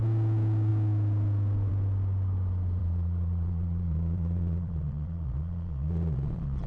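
Car engine and road noise heard inside the cabin: a steady low drone, with a faint tone that slowly falls as the car slows.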